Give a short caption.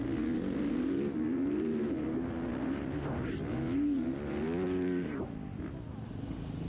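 Single-cylinder four-stroke dirt bike engine, a Yamaha YZ450F, under way on a gravel trail, its revs rising and falling over and over as the rider works the throttle.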